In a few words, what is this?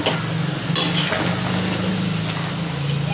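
spoon and pan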